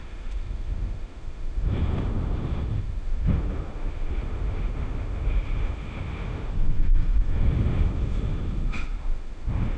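Wind rumbling on the microphone, with water sloshing as someone wades through shallow water; it swells louder for about half a second around seven seconds in.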